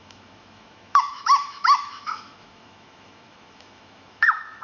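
Recorded dog barks played through a tablet's speaker from a soundboard app. There are four quick barks about a second in and three more near the end, each group preceded by a faint click.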